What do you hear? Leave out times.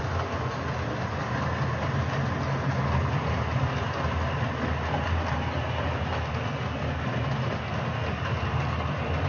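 Hornby Class 3F 'Jinty' OO gauge model tank locomotive, fitted with a replacement motor, running steadily around a layout hauling coaches.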